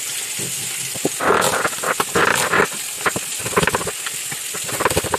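Chef's knife slicing an onion on a wooden cutting board: a series of irregular knocks as the blade goes through and strikes the board. A faint steady sizzle of frying runs underneath.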